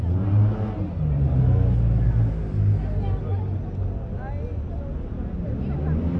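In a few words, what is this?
traffic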